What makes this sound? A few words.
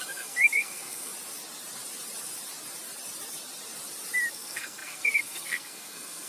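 thrush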